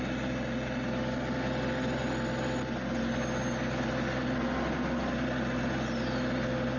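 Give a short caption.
Kubota L3430 compact tractor's diesel engine running steadily while the backhoe's hydraulics swing and raise the boom. A few short, faint high-pitched squeaks come and go.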